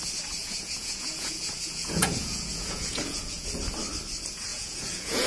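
Crickets chirring in a steady, high-pitched drone, with a few faint knocks.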